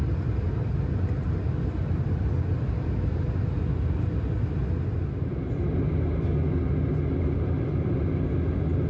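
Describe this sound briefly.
Steady cabin rumble of an Airbus A220-300 in descent: engine and airflow noise from its Pratt & Whitney PW1500G geared turbofans.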